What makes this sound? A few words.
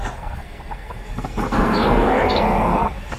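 street ambience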